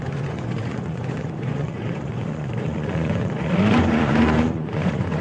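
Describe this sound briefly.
A vehicle engine accelerating.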